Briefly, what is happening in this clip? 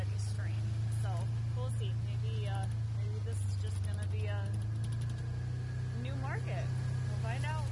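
Vehicle engine idling, a steady low hum heard from inside the cab.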